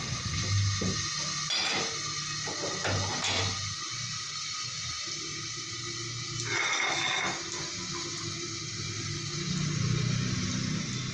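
Food sizzling faintly in a covered steel pan. There are two sharp metal-on-metal clinks, about two and three and a half seconds in, and a short rattling clatter of metal around seven seconds.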